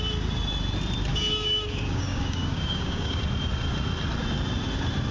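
Busy street traffic heard from an open e-rickshaw: a steady low rumble of engines and road noise, with vehicle horns honking. The loudest honk comes about a second in.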